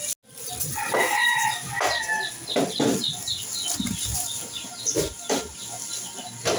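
Sharp clanks of a metal baking tray being handled and slid into a small electric toaster oven, with a rooster crowing in the background.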